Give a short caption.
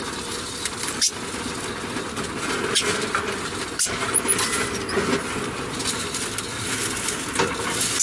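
Degu making short, sharp high chirps now and then, several in quick pairs, over a soft rustle of hay.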